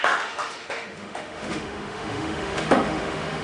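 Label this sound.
clapping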